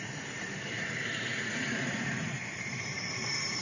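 OO gauge model train running along the track: the small electric motor whirs steadily and the wheels roll on the rails.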